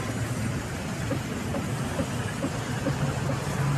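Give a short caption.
Sawmill band resaw running as a plank is fed through it.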